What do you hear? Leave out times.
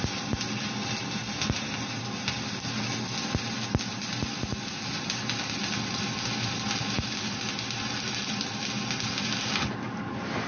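Stick (manual metal arc) welding arc crackling and sizzling steadily as a final weld run is laid.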